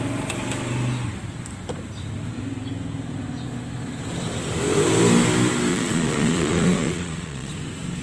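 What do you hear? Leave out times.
A canister vacuum cleaner's motor winding down to a stop in the first moment, its whine falling in pitch.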